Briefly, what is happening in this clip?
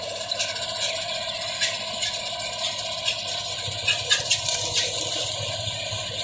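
New Holland combine harvester running while cutting wheat: a steady engine and threshing drone with a few steady whining tones and scattered sharp clicks.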